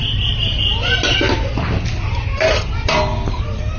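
A metal spatula knocking against the rim of an iron kadai: about seven sharp clangs, three in quick succession at the start and the rest in uneven pairs.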